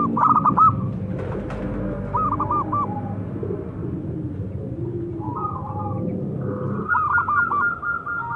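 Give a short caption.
Zebra dove (perkutut) singing.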